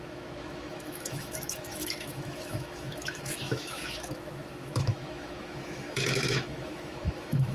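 Hot water poured from a plastic container into a slow cooker's ceramic crock onto powdered brown gravy mix, a soft trickling splash. A click about five seconds in and a short, louder clatter just after six seconds.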